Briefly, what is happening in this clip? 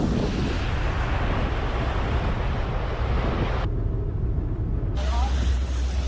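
Fishing vessel under way: a low engine drone with water rushing along the hull and wind on the microphone, the mix changing abruptly several times.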